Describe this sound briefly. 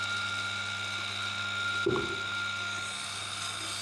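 Tormek T-7 water-cooled sharpening machine running with a steady motor hum and whine while a chisel in its jig is slid across the wet grindstone, grinding the bevel back past chips in the edge.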